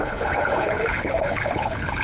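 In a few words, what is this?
water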